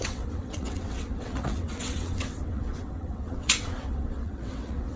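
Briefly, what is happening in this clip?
Clothes hangers clicking and sliding on a clothing rack, with fabric rustling.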